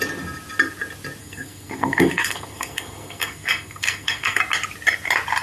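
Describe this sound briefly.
Small steel parts clinking, rattling and scraping in the hand as a stainless-steel brick-tie rod is worked through a steel stovepipe collar and turned against its butterfly damper disc. Irregular bursts of clinks with short pauses, and one louder metal knock late on.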